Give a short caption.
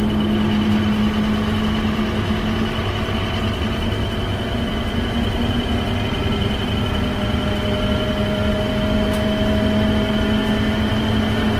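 Scania K270UB bus's five-cylinder diesel engine running as the bus drives, heard from inside the passenger cabin as a steady loud drone with a thin high whine over it. The engine sounds like a Lanz Bulldog tractor, which the owner blames on an exhaust manifold leak or bad valves.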